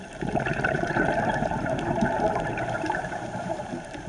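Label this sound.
scuba regulator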